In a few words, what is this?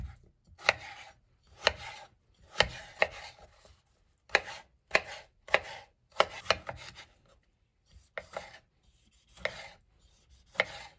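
knife chopping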